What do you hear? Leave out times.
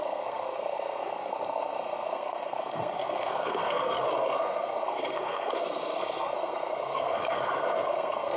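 Scuba regulator breathing heard underwater.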